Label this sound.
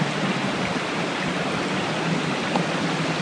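ambient noise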